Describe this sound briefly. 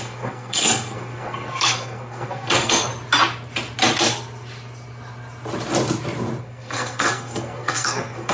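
Cutlery and dishes clinking and clattering as they are set into a dishwasher's baskets and cutlery tray.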